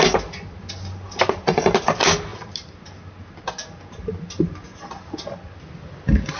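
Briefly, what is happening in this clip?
Food-preparation handling: clinks and clatters of dishes and utensils with rustling, in several bursts separated by pauses.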